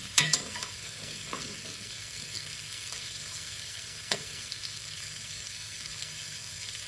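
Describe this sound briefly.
Butter melting and sizzling in a nonstick frying pan.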